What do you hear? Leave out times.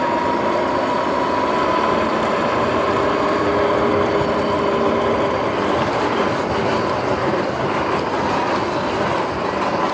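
Sur-Ron X electric dirt bike riding along, its drive whining steadily and drifting slowly up and down in pitch with speed, over a hiss of tyre and wind noise.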